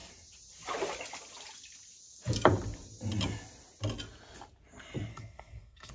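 Irregular water splashing and sloshing, with a few knocks and thuds from handling, the loudest about two and a half seconds in.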